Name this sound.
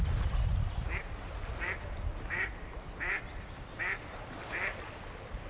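duck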